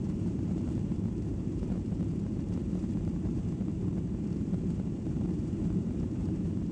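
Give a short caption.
Boeing 737-800 jet engines and the rumble of the airframe rolling on the runway, heard from inside the cabin: a steady, loud, deep roar that stays even throughout.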